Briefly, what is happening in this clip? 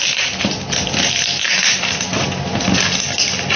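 Plastic wrapping crinkling and cardboard box flaps rustling as hands work open a taped appliance box, with many small irregular crackles and clicks.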